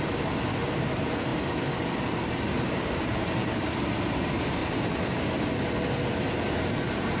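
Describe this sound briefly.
Mono-layer LD/HD blown-film plastic extrusion machine running: a steady drone of motors and air with a few constant hum tones.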